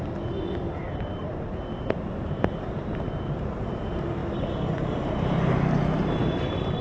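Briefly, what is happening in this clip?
Road traffic on a rain-soaked street: engines and tyres running through standing water, with a faint high beep repeating for the first part.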